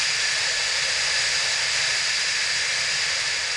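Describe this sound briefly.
Wind and road noise rushing over the microphone of a camera mounted on a riding motorcycle.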